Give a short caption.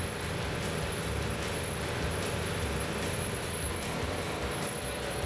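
Steady drone of a boat's 315-horsepower Yanmar inboard diesel running at cruising speed, mixed with the rush of wind and wake water.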